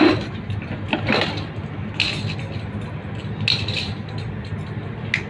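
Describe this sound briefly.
Steel motorcycle wheel spokes clinking and rattling against each other and the hub as they are threaded in by hand while a wheel is laced, in a series of short, irregular clinks.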